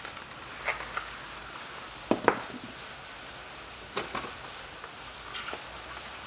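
Used spark plugs being set down one at a time on a hard plastic cover: a few scattered sharp clicks and knocks, the loudest about two and a half seconds in, with small handling noises between them.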